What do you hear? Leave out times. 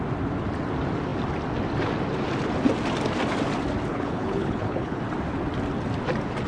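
Water rushing and splashing along the hull of a cruise ship under way, a steady wash with a faint low hum beneath it.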